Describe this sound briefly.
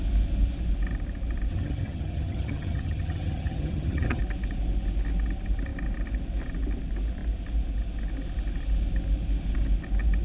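Steady low rumble of wind buffeting the microphone, gusting up and down throughout.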